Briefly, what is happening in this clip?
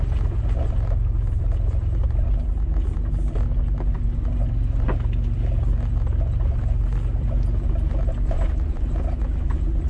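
A 4x4 driving over a rough dirt track, heard from inside the cab: a steady low rumble of engine and tyres, with scattered knocks and clatter from the bumps.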